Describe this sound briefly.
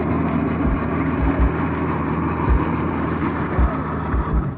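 Diesel farm tractor engine running steadily under heavy load as it tows a fishing boat of about 40 tonnes on a trailer across soft sand.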